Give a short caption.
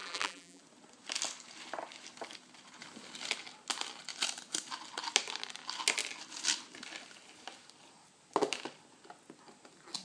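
Irregular light taps, clicks and scratches of a baby's hands on a plastic high-chair tray, picking at small dry puffs.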